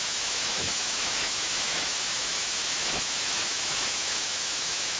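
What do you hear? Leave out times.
Loud, steady static hiss filling the whole track, with a few faint knocks showing through now and then.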